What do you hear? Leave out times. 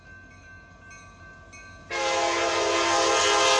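Grade-crossing bell ringing steadily as a Union Pacific intermodal freight train approaches.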